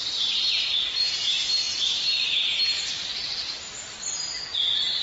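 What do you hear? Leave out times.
Small songbirds chirping and twittering in quick runs of short, high notes, phrase after phrase, over a faint steady hiss.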